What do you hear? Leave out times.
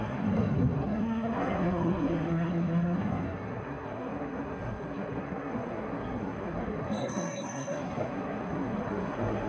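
Street traffic with a double-decker bus's diesel engine running as it pulls along and passes close by.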